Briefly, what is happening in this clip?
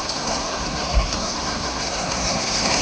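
Radio-controlled rock crawler's electric motor and gearbox running.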